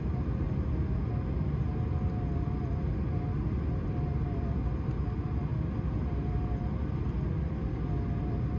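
Airbus A220-300 cabin noise in flight: a steady rumble of airflow and its Pratt & Whitney PW1500G geared turbofan engines, with a faint wavering tone above it.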